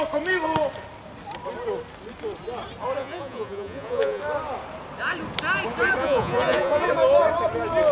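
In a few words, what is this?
voices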